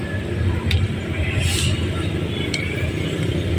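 Diesel-electric locomotive engine running with a low, steady rumble, with a few faint clicks over it.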